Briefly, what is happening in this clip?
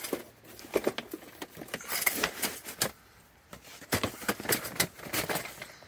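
Cardboard packaging of a roof-rack crossbar set being opened and handled, with irregular rustles and sharp clicks and knocks as the metal crossbars and their clamps shift in the box.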